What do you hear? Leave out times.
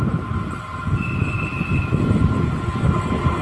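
Diesel-hauled freight train approaching, the locomotive's engine rumble growing steadily louder as it nears. A thin steady squeal from the wheels on the curve runs over it.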